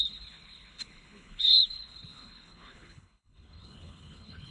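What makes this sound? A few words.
whistle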